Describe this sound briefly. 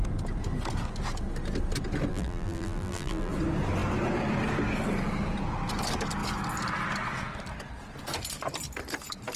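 Car driving along a rough country road, heard from inside the cabin as a steady low rumble of engine and tyres.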